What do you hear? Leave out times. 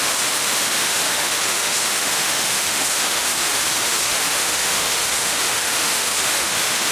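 Steady downpour of rain pattering on garden foliage, palm fronds and wet paving, a dense even hiss with a fine spatter of drops.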